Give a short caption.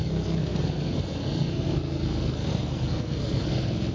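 ATV engine running steadily under way on a dirt trail, with a constant engine note and wind and trail rumble on the goggle-camera microphone.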